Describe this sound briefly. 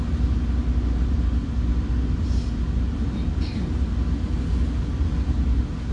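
Commuter train in motion, heard from on board: a steady low rumble of wheels on the track and running gear.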